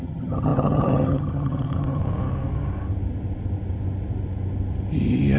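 Steady low rumble of a car driving on a highway, heard from inside the cabin: engine and tyre-on-road noise. A man's voice begins near the end.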